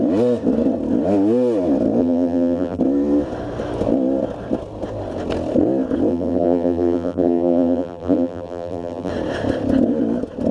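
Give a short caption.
KTM two-stroke enduro motorcycle engine heard from on board, revving up and down constantly as the throttle is opened and shut, with occasional clatter.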